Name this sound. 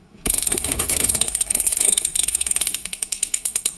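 ratchet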